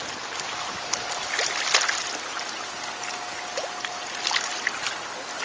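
Steady rush of flowing water, with a few faint clicks and knocks and a thin steady tone through the middle.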